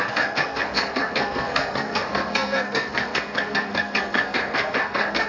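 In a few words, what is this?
ride mechanism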